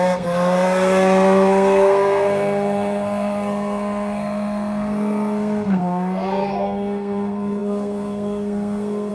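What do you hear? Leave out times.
Lifted Toyota's engine held at high revs during a burnout, with the tyres spinning and squealing. The revs dip briefly a few times.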